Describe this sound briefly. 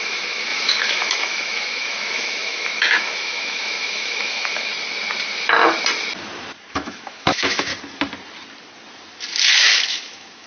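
Handfuls of fresh spinach leaves rustling and crackling as they are stuffed into a blender jar, in several bursts.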